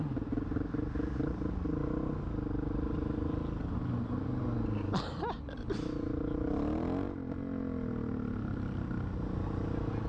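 Single-cylinder engine of a 2016 Suzuki DRZ400SM supermoto running on the move, its pitch rising and falling several times as the throttle is opened and closed.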